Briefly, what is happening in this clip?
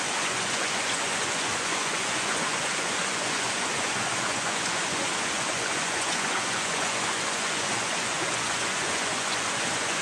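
Shallow forest stream running over rocks, a steady rush of water.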